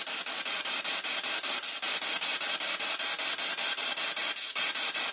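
Spirit box sweeping through radio frequencies: a steady hiss of static chopped about six times a second.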